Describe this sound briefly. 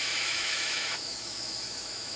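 Hand-held butane torch flame hissing steadily as it heats a steel pick-and-place nozzle tip.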